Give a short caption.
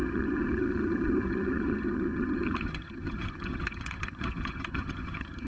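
Motorcycle engine running at cruising speed, with wind on the microphone.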